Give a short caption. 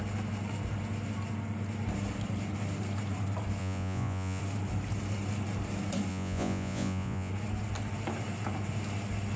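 Electric coconut grating machine running with a steady low hum, grinding grated coconut.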